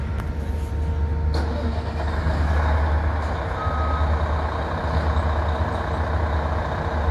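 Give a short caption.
A fire engine's motor runs with a steady low rumble.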